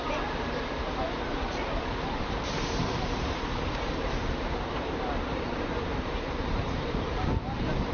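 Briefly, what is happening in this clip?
Indistinct, distant voices of players and spectators at a rugby field over a steady low rumble of outdoor noise.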